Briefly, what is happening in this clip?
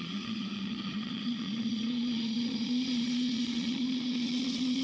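Eurocopter AS350 B3 helicopter running on the ground, its turbine and rotor droning with a whine that slowly rises in pitch as it spools up before lift-off.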